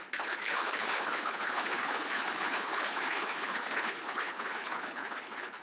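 Audience applauding: a few scattered claps, then full, steady applause from about half a second in that begins to fade near the end.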